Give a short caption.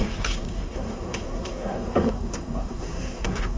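Papers and manila folders being handled at an office desk.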